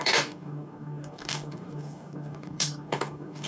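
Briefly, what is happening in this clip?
A seasoning shaker bottle shaken in short bursts over a stainless steel bowl.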